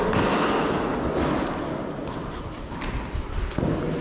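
Two sharp knocks over a steady rushing noise: a heavy one about a third of a second in, and a crisper, shorter one near the end.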